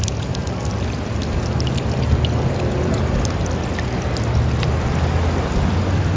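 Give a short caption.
Tiered stone garden fountain running, its water splashing and trickling steadily over a low, steady rumble.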